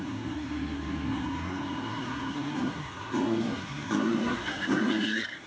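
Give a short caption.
Chevrolet Camaro doing a burnout: engine held at high revs with the rear tyres spinning and squealing.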